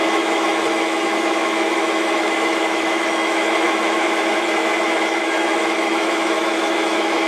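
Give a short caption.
Metal lathe running and taking a turning cut on a shaft cut from an old tractor bolt, the tool bit shaving off chips: a steady mechanical whine of the lathe's drive with the hiss of cutting.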